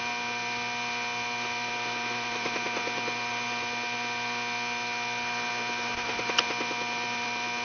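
Steady electrical hum made of several level tones. A sharp click comes just after the start and another about six and a half seconds in, with short runs of faint rapid ticking around three seconds and again near the second click.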